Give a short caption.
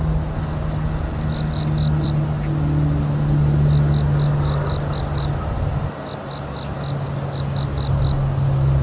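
Insects chirping in short rhythmic pulses.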